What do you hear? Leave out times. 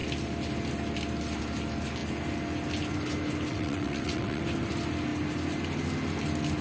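A ship's engines drone steadily as a deep, even hum, under a constant hiss of wind and sea wash on the open deck.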